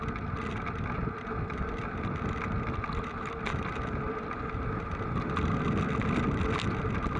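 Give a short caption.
Vehicle engines running steadily, with a few short bursts of crackle.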